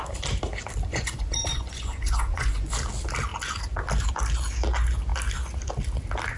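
French bulldog chewing a hand-fed piece of food: a run of small, irregular crunching clicks.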